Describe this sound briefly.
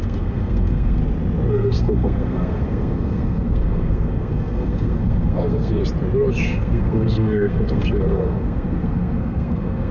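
Steady road and engine noise inside a moving car's cabin, a continuous low rumble.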